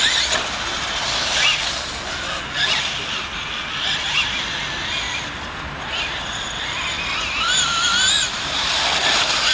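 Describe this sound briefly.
Traxxas Slash 4x2 RC short-course truck's motor whining, its pitch rising and falling over and over as the throttle is worked, over the crunch of tyres on dirt.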